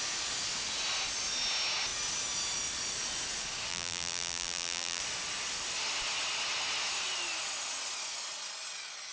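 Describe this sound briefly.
Evolution R185SMS sliding mitre saw running with a steady whine as its 185 mm multi-material blade is pulled slowly down through a piece of aluminium.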